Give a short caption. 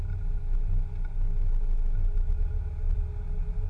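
Land Rover Discovery 2 driving slowly over rough, stony off-road ground: a steady low rumble of engine and tyres.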